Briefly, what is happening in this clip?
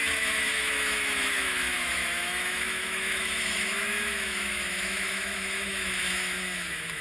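Snowmobile engine running under way.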